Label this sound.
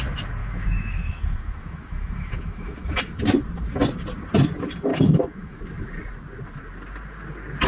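machinery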